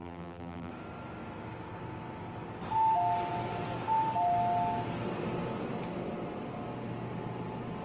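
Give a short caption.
Inside the car of an MTR M-train, steady running noise as the train enters the station and slows.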